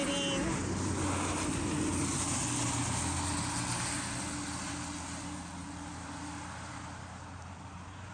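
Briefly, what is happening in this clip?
Road traffic outside: a vehicle passing.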